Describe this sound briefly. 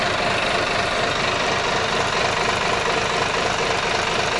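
Sinotruk six-cylinder diesel engine running steadily with its valve covers off, the rocker arms and valves giving a fast, even clatter over the engine's running note.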